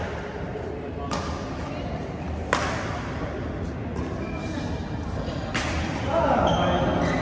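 Badminton rackets hitting a shuttlecock in a doubles rally: four sharp hits about a second and a half apart, the second the loudest and the third faint.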